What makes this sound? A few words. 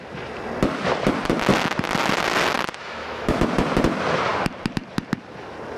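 fireworks cake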